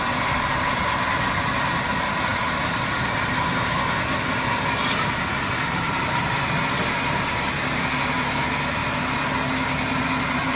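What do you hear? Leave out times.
Engine of a small tracked rice transporter running steadily as it crawls down a bank onto a steel barge, with scattered sharp metallic knocks.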